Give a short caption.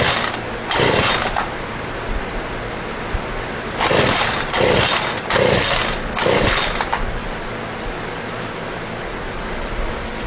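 Two-stroke Poulan P3314 chainsaw being pull-started.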